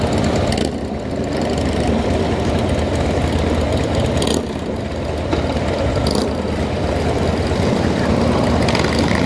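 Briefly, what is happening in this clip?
Motorcycle engine running while riding along, continuous and loud, the note easing off briefly several times as the throttle is closed and reopened.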